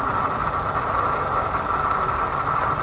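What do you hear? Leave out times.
Jet airliners arriving overhead: steady jet engine noise, a low rumble under a constant high whine.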